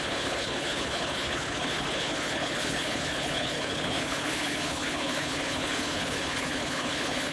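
Small stationary single-cylinder diesel engine running steadily with a rapid, even beat, driving a spice-grinding mill; the sound breaks off for an instant near the end.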